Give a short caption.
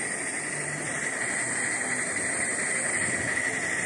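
Miniature live-steam locomotive blowing off steam while running.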